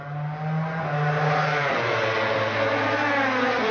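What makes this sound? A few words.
motorcycle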